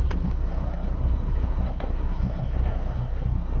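A Mercedes-Benz GLS liftgate latch clicks open as the handle is pulled, then the liftgate rises with a steady mechanical hum. A constant low rumble runs underneath.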